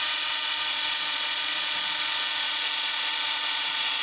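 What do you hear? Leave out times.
Hitachi DB3DL2 3.6-volt cordless screwdriver running on high, driving a 7/64-inch bit down through a moulded InstaMorph plastic piece.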